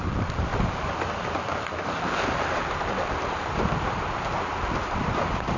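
Steady wind noise, wind blowing across the microphone, with a small click about one and a half seconds in.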